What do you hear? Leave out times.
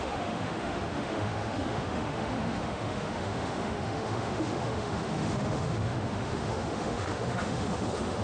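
Shallow, fast river running over rocks and riffles: a steady wash of flowing water.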